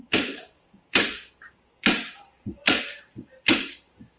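Hand staple gun firing staples through a membrane into a timber stud, six sharp shots about one every 0.8 seconds, with lighter clicks between them.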